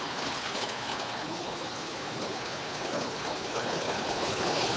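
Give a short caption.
Large-scale model train running on brass track, a steady rolling clatter of metal wheels on the rails as the passenger cars pass close by.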